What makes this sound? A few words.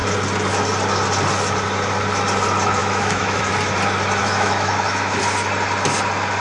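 hoist motor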